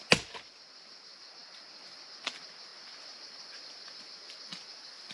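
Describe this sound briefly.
Firewood being split by hand.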